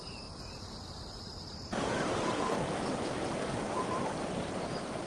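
Steady rushing wash of sea water, a thin hiss that steps up abruptly about two seconds in to a fuller, louder wash.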